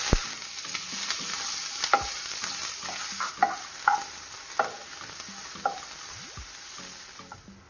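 Chopped onions dropped into hot oil in a nonstick frying pan, sizzling loudly at once, then stirred with a wooden spatula in a series of short scrapes. The sizzle dies down near the end.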